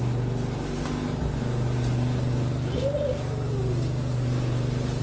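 A steady low mechanical hum, with a brief rising-and-falling vocal sound about three seconds in.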